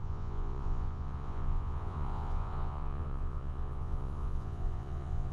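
Volkswagen Polo's engine and road noise heard from inside the car while driving, a steady low drone.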